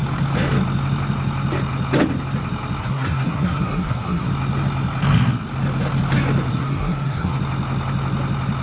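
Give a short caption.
Pickup truck engine idling steadily while the truck is eased back to a camper hitch.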